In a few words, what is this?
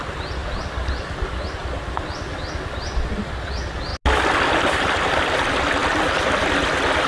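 stream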